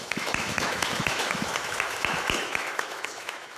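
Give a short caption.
Audience applauding, with several sharp, loud claps close to the microphone.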